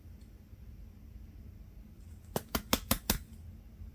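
Baseball trading cards being handled and flicked through: a quick run of about five sharp clicks, lasting under a second, about two and a half seconds in, over a faint low hum.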